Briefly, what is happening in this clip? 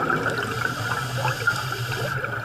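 Underwater bubbling: a steady stream of air bubbles gurgling, over a low steady hum.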